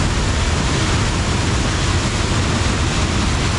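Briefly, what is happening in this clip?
Powerful waterfall plunging into its pool close up: a loud, steady rush of falling and crashing water.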